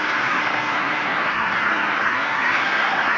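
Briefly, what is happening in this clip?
Steady, even rushing noise in a concrete underpass, with no distinct events or voices.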